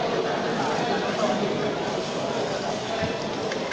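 Steady crowd chatter: many people talking at once.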